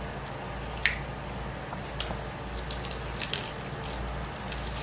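Close-up wet chewing and lip-smacking of someone eating a sauced chicken wing, with a scatter of sharp smacks, the loudest about a second in, over a faint low hum.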